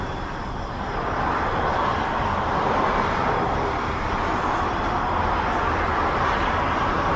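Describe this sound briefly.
Road traffic noise.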